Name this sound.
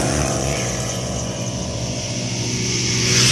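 motor vehicle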